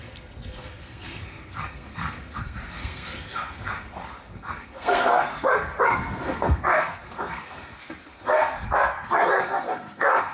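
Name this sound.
dog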